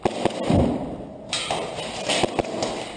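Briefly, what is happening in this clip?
Airsoft pistol shots.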